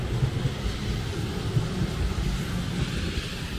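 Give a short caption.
Wet city street ambience.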